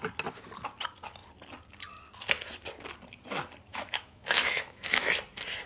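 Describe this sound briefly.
A person eating: crisp crunching and chewing.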